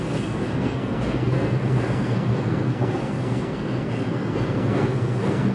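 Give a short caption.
An R142 New York City subway train pulls into an underground station. Steel wheels rumble and clatter over the rails without a break.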